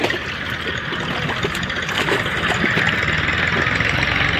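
An engine running steadily with an even low pulse, along with light splashing and a few small clicks of water being handled.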